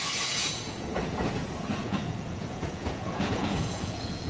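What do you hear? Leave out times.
Orange-striped JR Ome Line electric commuter train passing close by.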